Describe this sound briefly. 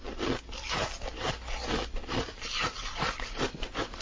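Close-miked biting and chewing of refrozen foam ice: a dense, rapid run of crunches and crackles.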